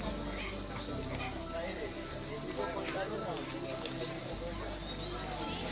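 Loud, steady, high-pitched drone of a chorus of insects, unbroken throughout.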